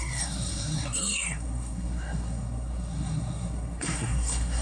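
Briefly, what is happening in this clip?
Newborn kittens mewing: about five short, high-pitched cries that rise and fall in pitch.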